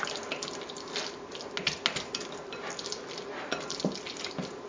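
Silicone spatula stirring sauce-coated dough pieces and shredded mozzarella in a glass bowl: soft wet squishing with small irregular taps.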